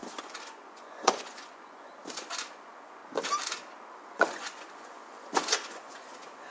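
Stunt scooter and rider bouncing on a trampoline: a series of short thuds and rattles as the deck and wheels land on the mat, about one a second, the sharpest about a second in and twice more in the second half.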